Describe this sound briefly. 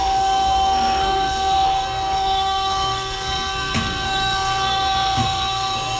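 Peerless VB-1820XL vertical band saw running steadily, a machine whine of several held tones from its three-phase motor and blade drive.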